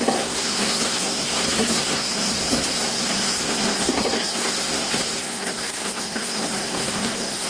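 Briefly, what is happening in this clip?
Glass marbles rolling and clicking against the metal plates, strips and bolt heads of a Meccano marble machine, a continuous rattle of small metallic clicks over the steady running of the machine's mechanism.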